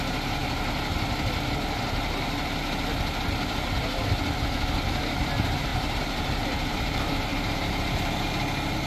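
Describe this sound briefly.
Boom truck's diesel engine running steadily while it powers the truck-mounted crane.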